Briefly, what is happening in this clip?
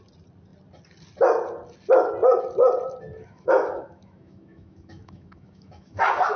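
Dog barking in a shelter kennel.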